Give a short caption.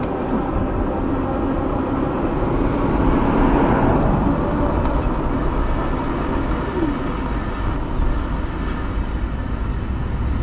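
Steady wind rush and tyre road noise from riding a Ride1Up Cafe Cruiser e-bike on pavement.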